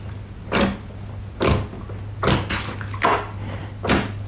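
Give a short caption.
Soft crackling and tearing as a crumbly coating is picked and pulled apart on a squishy toy.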